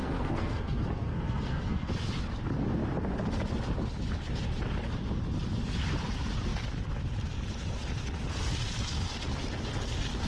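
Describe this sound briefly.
Wind buffeting the microphone of a rider's action camera while moving, a loud, steady rush heaviest in the low end, with a few brief stronger gusts.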